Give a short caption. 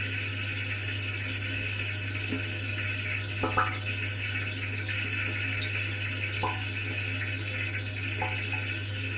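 Miele dishwasher taking in its water supply, heard from inside the wash tub: a steady hiss of inflowing water over a steady low hum.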